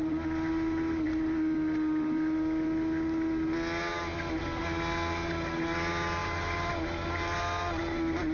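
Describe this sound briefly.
Tuned 2018 Yamaha R6's inline-four engine pulling at high, steady revs under way, with wind rushing over the microphone.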